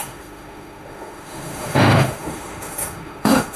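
Light handling noise between pauses: a soft knock about two seconds in and a sharp metallic clink about three and a half seconds in, as the steel drill bits are picked up.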